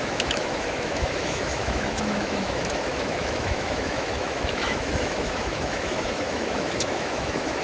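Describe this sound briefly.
Shallow rocky river rushing over stones.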